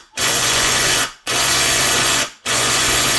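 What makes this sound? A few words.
impact driver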